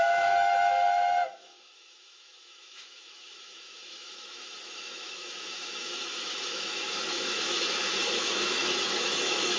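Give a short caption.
Steam locomotive, a BR Standard Class 5 4-6-0, sounding its whistle.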